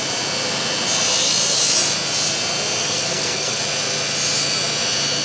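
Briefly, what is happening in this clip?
Electric sharpening grinder running with a steady whine while a blade is pressed to the wheel in about five short hissing grinding passes.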